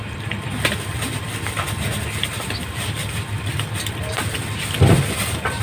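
Kittens eating dry cat food: scattered small clicks of kibble being crunched and pushed about, over a low steady background hum, with one thump about five seconds in.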